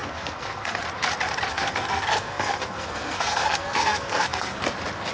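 Sigma Evo RC racing boat's motor running at speed on the water, a wavering whine that comes and goes, over a noisy background full of short clicks and crackles.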